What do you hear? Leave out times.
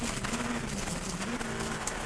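Škoda Fabia S2000 rally car's two-litre four-cylinder engine at full stage pace, its revs climbing and dropping again and again with quick gear changes, with a few sharp cracks in the first part.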